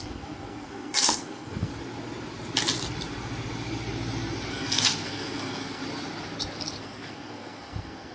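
Bead necklaces clicking and rattling against a clear plastic storage box as they are handled and dropped in, with three sharper clacks about one, three and five seconds in. A low hum runs underneath from about three seconds until near the end.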